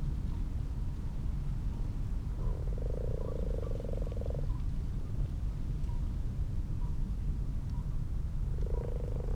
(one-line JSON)
{"title": "Malton, UK - frogs and toads ...", "date": "2022-03-12 21:52:00", "description": "common frogs and common toads ... xlr sass to zoom h5 ... time edited unattended extended recording ...", "latitude": "54.12", "longitude": "-0.54", "altitude": "77", "timezone": "Europe/London"}